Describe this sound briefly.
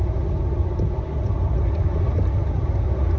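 A Jeep driving at speed, heard from inside: a loud, steady low rumble of engine, tyre and wind noise.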